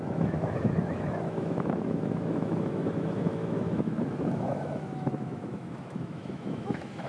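Tao Tao 50cc moped engine running at a steady cruising speed under the rider, with wind buffeting the microphone.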